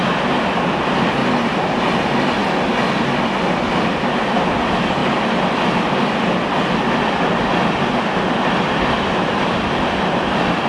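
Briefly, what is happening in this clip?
WDP-4D diesel locomotive sounding a long, steady multi-tone horn as it approaches at speed.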